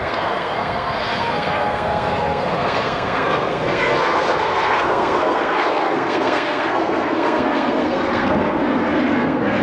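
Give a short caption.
Kawasaki T-4 jet trainer's twin turbofan engines growing louder as it flies close past.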